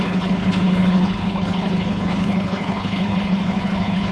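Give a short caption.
Toyota forklift engine running steadily, its level and pitch shifting a few times as it works.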